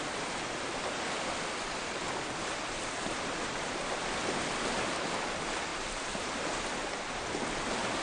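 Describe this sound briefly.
Ocean waves washing over rocks.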